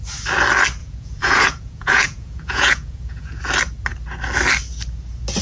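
Plastic palette knife scraping thick stencil butter paste across a tile in repeated strokes, about one every two-thirds of a second, followed near the end by a soft rustle.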